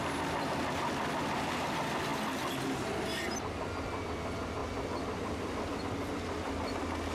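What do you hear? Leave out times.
Crawler bulldozer at work: a diesel engine running under load with steel tracks clanking and squealing.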